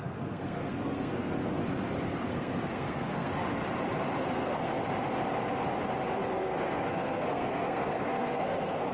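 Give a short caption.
Steady running noise of a Gyeongchun Line electric commuter train heard from inside the passenger car: wheels rumbling on the rails.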